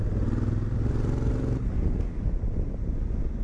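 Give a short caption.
2019 Honda Africa Twin DCT's parallel-twin engine pulling steadily in fifth gear, running a bit lumpy, which is to be expected for a twin.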